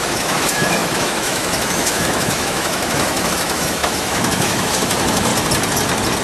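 Ice cream production-line machinery running steadily: a dense mechanical clatter and hum with many faint, rapid clicks.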